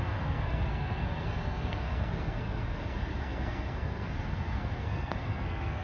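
Steady low vehicle rumble with a faint thin high tone running through it.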